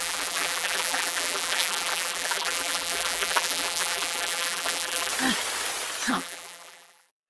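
Steady rain: an even hiss of falling rain with scattered drop ticks, fading out near the end.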